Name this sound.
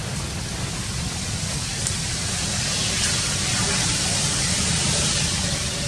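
forest ambience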